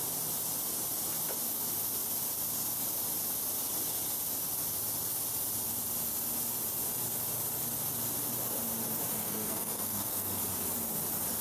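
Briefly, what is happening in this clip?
Hose-fed compressed-air paint spray gun spraying paint in a steady hiss.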